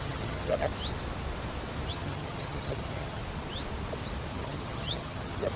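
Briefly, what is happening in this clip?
Ambient soundscape.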